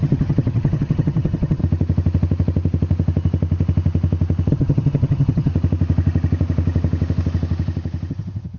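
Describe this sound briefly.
Hammerhead 150cc buggy's GY6 single-cylinder four-stroke engine running through an aftermarket MRP exhaust.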